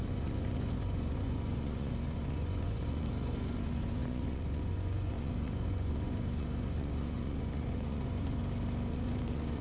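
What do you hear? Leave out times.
Junior dragster's single-cylinder engine idling steadily, loud and close.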